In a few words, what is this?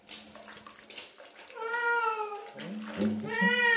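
cat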